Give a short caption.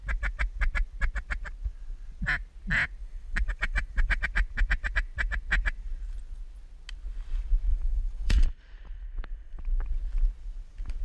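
Blown duck call worked in two long runs of rapid quacks and chuckles to ducks circling over decoys.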